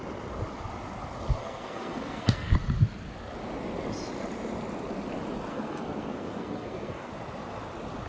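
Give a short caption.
Creek water running steadily.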